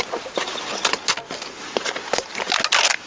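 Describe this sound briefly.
Clear plastic food tub being handled and its rubber bands pulled off: irregular sharp clicks and short crinkly plastic rustles.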